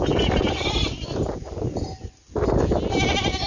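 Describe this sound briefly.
Goats bleating several times in wavering calls, amid scuffs and knocks on stony ground as they are herded.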